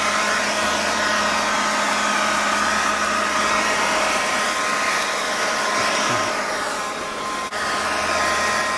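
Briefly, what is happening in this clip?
Cordless 12-volt Werktough leaf blower running steadily: a constant electric motor and fan whine over rushing air.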